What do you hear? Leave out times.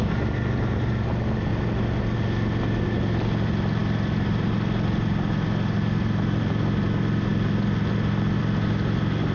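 Honda Shadow Spirit VT750's 745 cc V-twin engine running steadily at cruising speed, heard from the bike itself, with tyre noise from the gravel road underneath.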